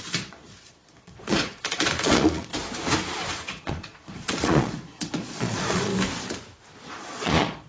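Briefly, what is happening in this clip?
Irregular knocks, thuds and scuffs from a large dog moving about on a hardwood floor and pushing at a raised dog cot, its frame knocking.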